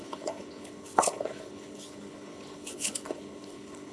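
Crisp cuts of a curved hand blade chopping through fresh colocasia runners: a few short snaps, the loudest about a second in and a small cluster near three seconds.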